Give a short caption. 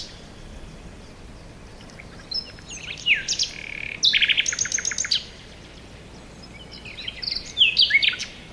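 Eurasian tree sparrows chirping.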